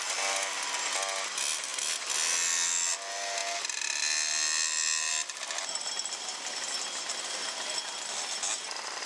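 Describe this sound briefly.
Several two-stroke moped engines running and buzzing as a group rides, their pitch rising and falling as they are revved.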